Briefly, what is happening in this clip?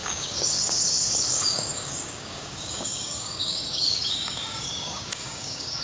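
Small woodland birds chirping and trilling, faint and overlapping, in high rapid notes.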